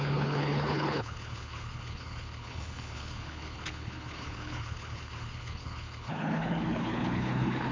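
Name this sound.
truck engine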